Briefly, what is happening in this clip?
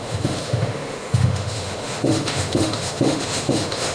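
A wooden rolling pin rolls out soft yeast dough on a floured rolling board (chakla), making faint rubbing strokes.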